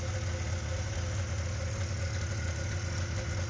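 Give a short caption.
Polaris XLT three-cylinder two-stroke snowmobile engine idling steadily while warm, its three carburetors being synchronized.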